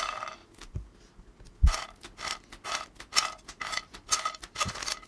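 Makhana (puffed lotus seeds) dropped and handled by hand in a kadai: a soft rustle at first, a dull knock about two seconds in, then a run of light, crisp clicks and crackles several times a second.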